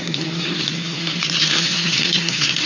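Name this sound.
frying bacon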